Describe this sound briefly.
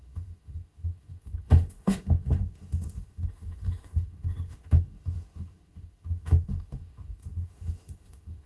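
Irregular soft thumps and a few sharp clicks as hands press and handle a block of polymer clay on a plastic cutting mat.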